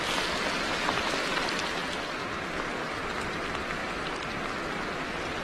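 Light rain falling on slow river water: a faint, steady hiss with scattered tiny drop ticks.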